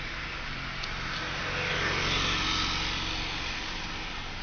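Road traffic: a motor vehicle passes, its noise swelling and fading about halfway through, over a steady low engine hum.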